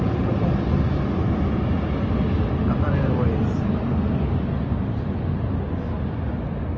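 Jet airliner passing low overhead: a loud, steady engine roar that slowly fades as the plane moves away.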